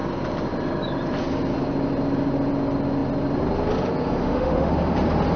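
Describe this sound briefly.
1996 NovaBUS RTS transit bus heard from on board.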